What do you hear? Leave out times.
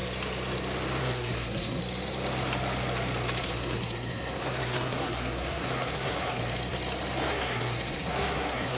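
Farm tractor engine running steadily under load as it pulls a plow through paddock ground.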